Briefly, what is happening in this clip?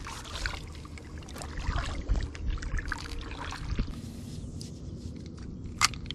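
Kayak paddle strokes in the lake water, the blades dipping and lifting in a run of strokes.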